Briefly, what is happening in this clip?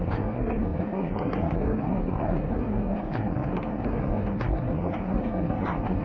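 Rain-swollen river floodwater rushing and churning over a small dam's concrete spillway: a loud, steady torrent.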